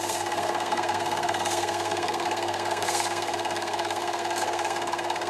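Cine film projector running: a steady, fast, even mechanical clatter from the film-advance mechanism over a constant motor hum.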